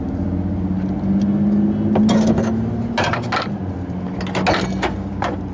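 Channel-lock pliers clicking and clanking on the upper radiator hose and its clamp, several sharp clicks from about one and a half seconds in, over a steady low engine hum.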